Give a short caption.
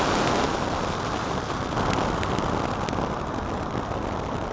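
Rushing airflow over the onboard camera of a Starfire 48-inch EPP foam flying wing glider as it slope-soars fast along a cliff face.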